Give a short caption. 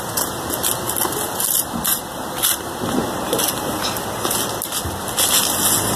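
Steady rustling with scattered crackling clicks: footsteps through grass and woodchip mulch while a small basket is carried.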